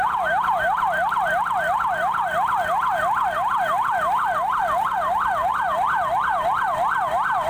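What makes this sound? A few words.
siren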